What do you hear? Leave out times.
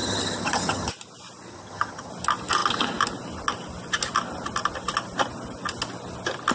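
Scattered light clicks and taps of a SO-DIMM laptop-style memory stick being handled and fitted into its slot on a mini PC's motherboard.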